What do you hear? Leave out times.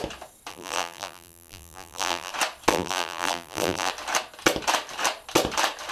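Modified Nerf Retaliator pump-action dart blaster being fired repeatedly.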